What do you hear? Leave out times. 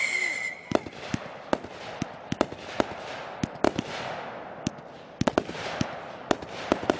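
Consumer aerial fireworks firing in rapid succession: a dense, continuous string of sharp bangs and pops with crackle between them.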